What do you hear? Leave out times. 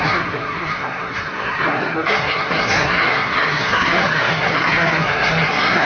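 Electric drive of a Caterwil GTS3 tracked stair-climbing wheelchair crawling down a flight of stairs.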